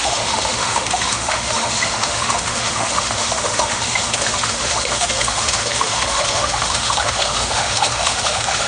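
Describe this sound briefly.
Steady trickle of water from a garden water fountain.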